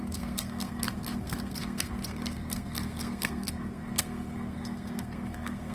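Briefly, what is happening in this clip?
Rapid runs of small metallic clicks and ticks from a hex key working the cylinder head bolts of a Toyan FS-L400 model four-stroke engine as they are snugged down in sequence, over a faint steady low hum.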